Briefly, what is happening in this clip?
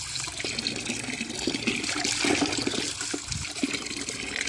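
A stream of water pouring into a plastic tub of muddy water, with splashing and sloshing as plastic toy vehicles are swished and rinsed by hand; short splashes and knocks stand out now and then over the steady pour.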